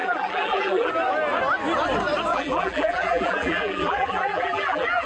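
Many people talking and calling out over one another at once, a dense, loud babble of voices.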